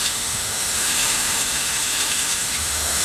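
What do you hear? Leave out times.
CNC milling machine cutting a metal part under flood coolant.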